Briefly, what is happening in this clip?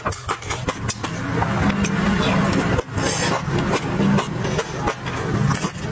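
Close-miked chewing of a sesame-coated food.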